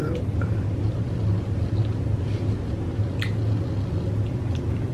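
A steady low hum, with a few faint sharp clicks and soft eating noises from a fork working through a bowl of cheese-covered hot Cheetos.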